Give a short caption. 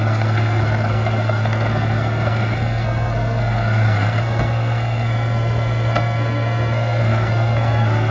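Heavy earth-moving machine's diesel engine running steadily, a loud low drone with small shifts in its note now and then.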